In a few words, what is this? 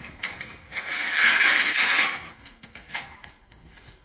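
metal trap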